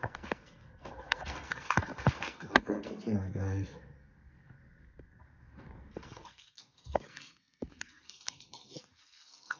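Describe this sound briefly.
Footsteps on debris-covered concrete stairs.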